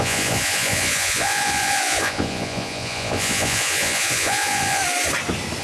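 Automatic linear capping machine at work: a loud, steady air hiss that drops away for about a second twice. Just before each drop comes a short whine from the capping head, sliding slightly down in pitch as it screws a cap onto a bottle, with light clicks of the mechanism throughout.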